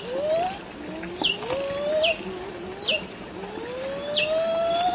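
A bird calling: short, sharp notes that drop steeply in pitch, repeated five times about a second apart. Beneath them, a fainter, lower whine rises slowly in pitch several times.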